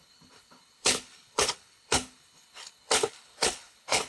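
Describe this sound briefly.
Chopping.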